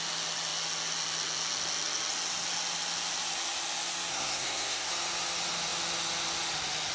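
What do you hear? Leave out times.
Small rotary tool with a pink abrasive grinding stone grinding rust off a steel key, a steady motor whine with grinding hiss and a few brief breaks.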